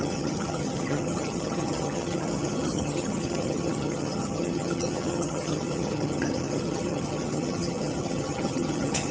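Thick fruit sauce simmering in a stainless steel pot and stirred with a wooden spoon, a steady bubbling hiss, with a few light clicks near the end.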